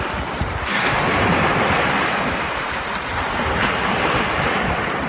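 Small waves washing over sand at the water's edge, a steady hiss that swells now and then, with wind buffeting the microphone.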